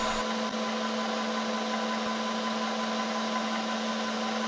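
Milling machine spindle running with a steady hum, turning a 5 mm carbide end mill at the hole where a sheared bolt is being milled out.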